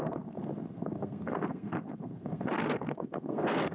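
Sandstorm wind gusting hard over the microphone, loud and unsteady, with the strongest gusts coming in surges about three quarters of the way through and near the end.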